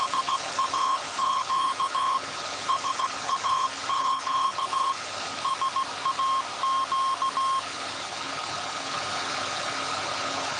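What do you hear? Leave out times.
Morse code from the SAQ Alexanderson alternator's 17.2 kHz longwave transmission, heard through a web-based software-defined radio receiver in CW mode: a tone near 1 kHz keyed on and off in dots and dashes over a haze of radio static, with a few longer pauses between groups.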